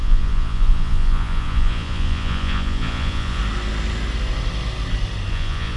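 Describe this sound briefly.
Motorcycle engine running under way, with wind rushing over the camera microphone.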